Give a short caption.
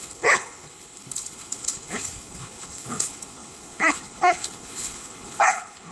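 Two dogs giving short yips and barks at irregular intervals as they dig and tug through brush.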